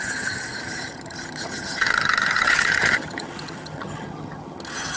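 Fishing reel clicking rapidly for about a second, starting about two seconds in, as a hooked fish is played on the rod.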